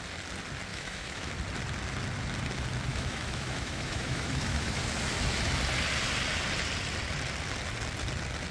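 Torrential rain pouring down in a steady hiss that swells a little past the middle, with a low rumble underneath.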